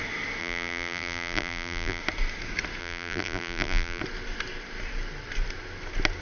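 Skis and poles clicking and scraping on packed snow as a skier moves about, a scatter of irregular sharp clicks that grows busier from about one and a half seconds in, over a low, uneven rumble of wind on the microphone.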